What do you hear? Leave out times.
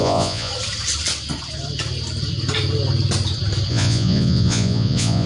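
Water splashing and trickling as soaked rice is scooped out of a large metal pot of water with a plastic bowl and left to drain, with short knocks of the bowl against the pot.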